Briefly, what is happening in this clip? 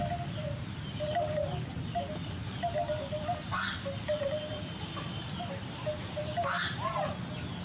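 Light chime-like tones, short notes at two close pitches repeating irregularly.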